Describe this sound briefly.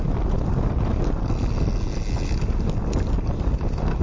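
Cyclocross bike riding fast over a dirt and leaf-covered woodland trail: steady low rumble of wind buffeting the microphone, with tyre noise and many small rattles and clicks from the bike.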